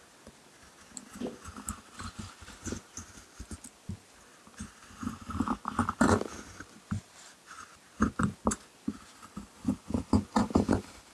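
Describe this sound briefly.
A small metal spatula crushing and scraping pressed powder in a makeup palette's metal pans.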